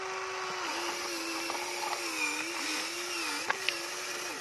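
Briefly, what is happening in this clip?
Electric gear motors of a Huina radio-controlled toy excavator whining as the arm, bucket and tracks move, the pitch wavering and dipping.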